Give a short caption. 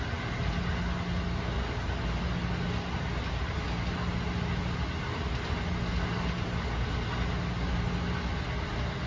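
Running noise inside a JR 211 series electric train car between stations: a steady rumble from the wheels on the rails and the machinery under the floor.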